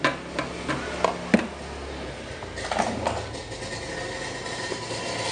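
A handful of light clicks and knocks as the blade hub of a standing fan is handled, followed over the last few seconds by a steady noise that slowly grows louder.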